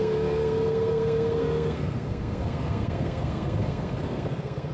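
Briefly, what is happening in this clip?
KTM RC motorcycle's single-cylinder engine running while riding, its note holding or slowly climbing and shifting a few times.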